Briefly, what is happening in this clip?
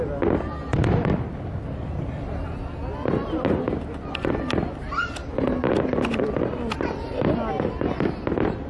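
Aerial fireworks bursting in a display.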